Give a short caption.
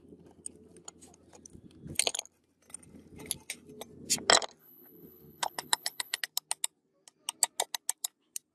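Steel chisel being struck against a rusty cleaver's tang to split its old wooden handle off.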